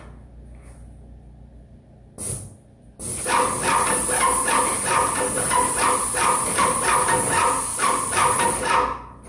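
Paint spray gun spraying trim boards: a short burst about two seconds in, then a continuous hiss for about six seconds, with a rapid rhythmic pulsing, about four a second, beneath it.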